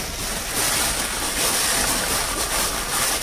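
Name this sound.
paper towel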